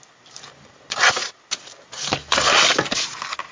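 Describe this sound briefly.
Tissue paper crinkling and rustling and a cardboard mailer box being handled, in many irregular short bursts, as small boxed items are wrapped and packed.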